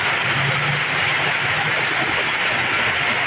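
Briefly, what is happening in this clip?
Heavy rain falling steadily, a loud even hiss. Under it are the sounds of vehicles driving through a flooded street.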